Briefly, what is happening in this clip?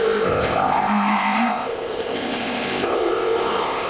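Onboard sound of a 1960s Ginetta G16 sports racer's engine at racing speed, its revs climbing under throttle and dropping sharply at gear changes and braking for corners, several times over.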